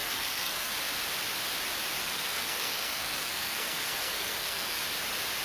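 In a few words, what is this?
static noise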